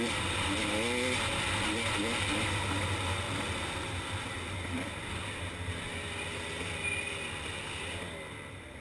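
KTM 300 XC two-stroke dirt bike engine under way, its revs rising and falling quickly with the throttle, easing to a quieter steady run in the middle and picking up again near the end.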